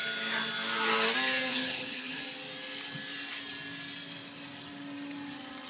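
Remote-control flying lawnmower's motor and propeller whining in flight. The pitch rises sharply at the start, holds steady, steps up a little about one and a half seconds in, then fades as the craft climbs away.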